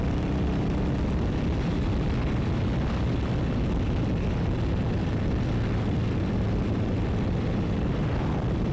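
Cruiser motorcycle's engine running steadily at road speed, with wind rushing past.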